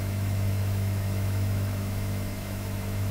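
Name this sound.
hum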